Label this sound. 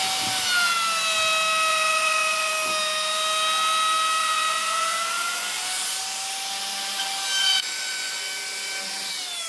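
power tool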